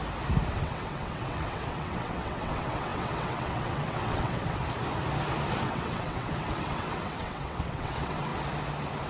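Heavy monsoon rain driven by strong wind gusts, a steady dense rush, with one wind buffet on the microphone about half a second in.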